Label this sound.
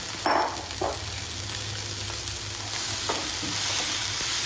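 frying pan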